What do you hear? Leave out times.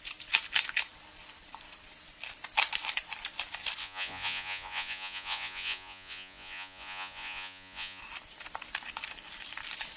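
Close-miked chewing and crunching with wet mouth clicks, from eating rice and crispy fried onions.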